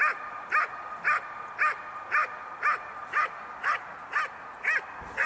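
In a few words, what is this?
dog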